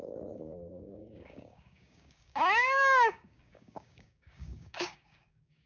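A toddler's playful vocal sounds: a rough, raspy noise for about the first two seconds, then a loud high squeal that rises and falls in pitch about two and a half seconds in, and a short softer sound near five seconds.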